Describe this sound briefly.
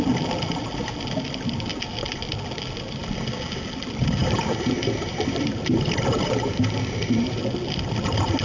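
Muffled underwater noise heard through a GoPro's waterproof housing.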